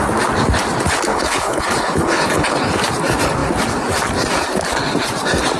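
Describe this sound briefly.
A runner's footsteps on a muddy woodland trail as he climbs a hill: irregular soft thuds, with the rustle of clothing and the handheld phone moving.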